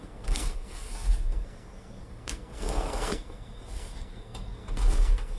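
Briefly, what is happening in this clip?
Utility knife slicing through packing tape along the seam of a cardboard case, in several short scraping strokes, with dull bumps of the box being handled and turned on the table.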